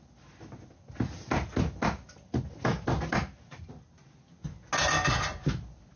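Hand staple gun driving staples through sound-dampening felt on a wall: a quick run of about nine sharp snapping strikes, a longer, noisier clatter about four and a half seconds in, then a few lighter clicks.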